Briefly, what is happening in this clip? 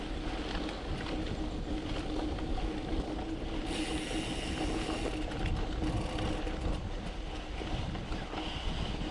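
Poseidon X Ambition gravel bike rolling over a sandy dirt track: steady tyre and road noise with a low wind rumble on the microphone, and a few sharp knocks from bumps along the way.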